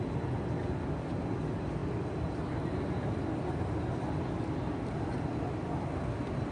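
Steady low rumbling background noise in a large hall, with faint indistinct voices and no distinct events.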